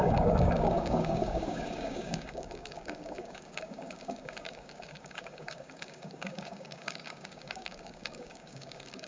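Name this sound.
water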